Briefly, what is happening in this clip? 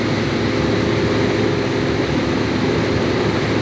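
Four-wheel-drive engine running at steady revs, a constant drone, during the recovery of a vehicle bogged in a mud hole.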